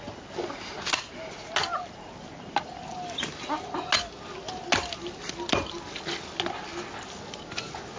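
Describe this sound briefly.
Cleaver chopping through a large magur catfish on a wooden tree-stump block: about six sharp, separate strikes at uneven spacing.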